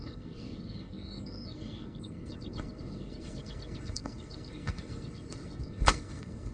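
Small birds chirping faintly over a low outdoor background hiss, with a quick run of short high notes in the middle. A single sharp knock sounds about five and a half seconds in.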